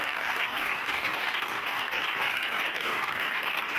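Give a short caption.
Audience applauding steadily, many hands clapping at once in a dense, unbroken patter.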